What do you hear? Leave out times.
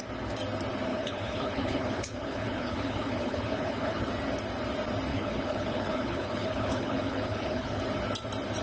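A steady mechanical hum of kitchen running noise, with several light clicks of metal tongs against a wok as whole pigeons are turned in simmering braising liquid.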